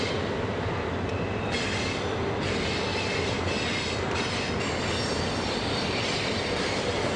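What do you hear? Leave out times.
Union Pacific double-stack intermodal freight cars rolling steadily across a steel truss bridge.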